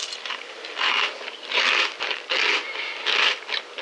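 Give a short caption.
Crunchy chewing, as of dry cereal.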